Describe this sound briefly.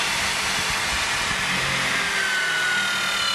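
Bench drill press boring into a hard burl-wood cup blank: the motor and bit run with a steady whine that sags in pitch and recovers as the bit bites into the wood and is lifted out.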